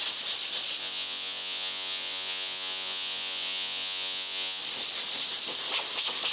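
Compressed-air blow gun on a shop air hose blasting a steady jet of air, a loud, even hiss that cuts off abruptly near the end.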